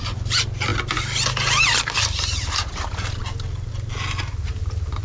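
Irregular spells of rasping, scraping sounds over a steady low hum.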